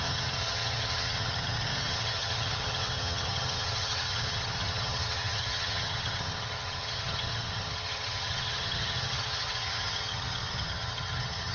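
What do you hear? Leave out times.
A small motor running steadily with a droning hum.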